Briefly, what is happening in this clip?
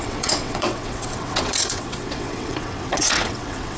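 Ratchet wrench clicking in short, irregular runs, with metal tool clinks, as the idler wheel's mounting bolt on a snowmobile's rear suspension is tightened.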